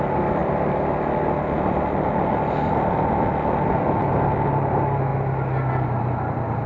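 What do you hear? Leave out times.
United US 125 motorcycle's single-cylinder four-stroke engine running steadily while riding at street speed, with road and wind noise.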